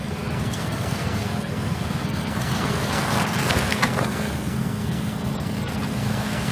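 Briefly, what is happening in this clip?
Small sea waves washing onto the shore, surging and falling back several times, over a steady low rumble.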